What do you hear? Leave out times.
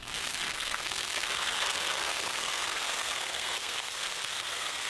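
Food sizzling and frying in a hot pan, a dense steady crackle.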